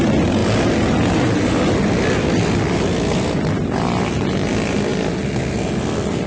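Several underbone motorcycle engines revving hard together as the bikes slog through deep mud, a continuous overlapping engine noise that eases slightly near the end.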